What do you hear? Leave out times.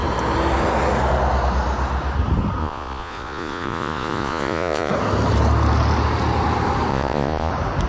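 Freight cars of a CSX mixed freight train rolling past: a steady rumble of wheels on rail that swells and fades several times.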